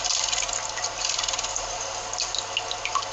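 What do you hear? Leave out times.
Male Narcissus flycatcher bathing in a shallow stone bird bath.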